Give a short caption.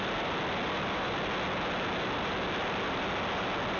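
Radio-controlled model airplane in flight, recorded on board: its motor and propeller run steadily under a loud, even rush of wind over the microphone, with a faint steady hum underneath.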